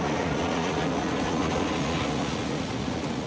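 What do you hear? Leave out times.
A motorcycle passing along the road.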